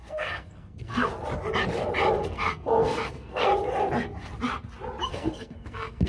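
Rottweiler barking over and over in quick succession, about two or three barks a second, starting about half a second in: barking on the trainer's "speak" command.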